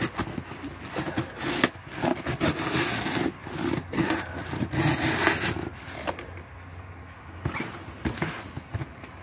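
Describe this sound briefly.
Kitchen knife slitting and scraping along packing tape on a cardboard box, in a run of irregular scratchy strokes, with a few sharp knocks from the box being handled.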